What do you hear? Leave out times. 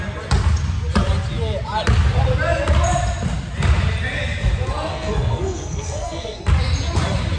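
A basketball bouncing with irregular thumps on a hardwood gym floor during a pickup game, with players' voices calling out, echoing in a large gym.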